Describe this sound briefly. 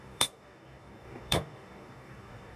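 Two Infinity Nado metal spinning tops battling in a plastic stadium.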